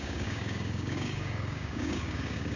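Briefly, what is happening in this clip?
Yamaha YZ125X dirt bike's single-cylinder two-stroke engine revving up and down over and over as it is ridden.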